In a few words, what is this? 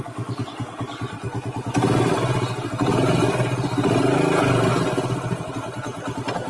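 motorcycle engine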